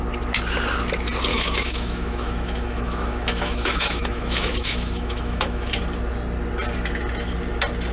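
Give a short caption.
Wooden strips knocking and clattering against each other and the miter saw as they are handled and set in place.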